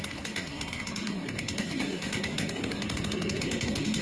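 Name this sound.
chainsaw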